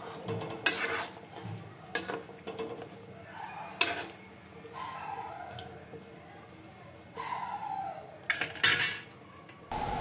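A metal spoon clinking and scraping against a cooking pot as fried rohu fish pieces are mixed into the boiling curry: a few sharp clinks spaced a second or more apart, with softer scraping between them.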